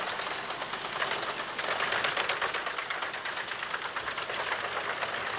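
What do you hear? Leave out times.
Jenz HEM 593 Cobra truck-mounted drum chipper running under load as it chips branches and tree tops. A dense, continuous crackling and rattling sits over the engine.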